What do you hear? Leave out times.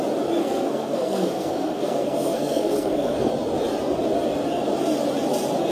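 Steady stadium crowd noise: many voices chattering and calling at once, with no single voice standing out.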